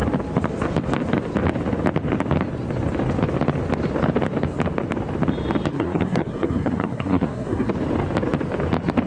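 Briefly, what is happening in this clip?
Aerial fireworks display: a dense, unbroken run of bangs and crackling as many shells burst in quick succession.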